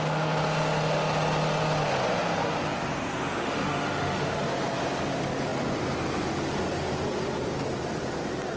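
Mercedes-Benz Vito van's engine running hard while it tows on a rope across soft grass. The sound starts abruptly, drops a little in pitch about two seconds in, and eases near the end.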